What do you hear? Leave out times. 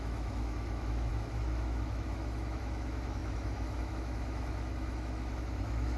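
Heavy diesel engine of earth-moving or logging machinery running steadily.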